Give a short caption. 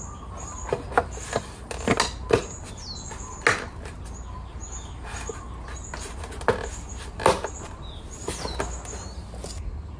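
Scooter's plastic handlebar cover being worked down over the handlebars: rubbing and handling noises.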